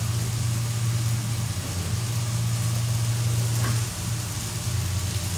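Steady low motor hum, with a faint hiss of whole spices frying in ghee in a kadai.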